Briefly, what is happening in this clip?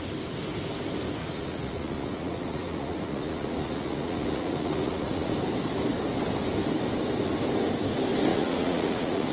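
Ocean waves breaking and washing in.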